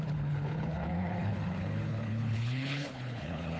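Off-road racing buggy's engine running hard through mud, its pitch rising and falling. A short hiss comes about two seconds in, and the engine sound changes abruptly near the end.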